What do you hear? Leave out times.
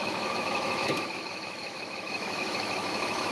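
Scania G420 tractor unit's six-cylinder diesel engine idling steadily.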